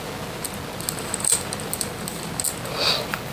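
Hands handling a deck of tarot cards: a few faint clicks, the sharpest about a second in, and a soft rustle near the end.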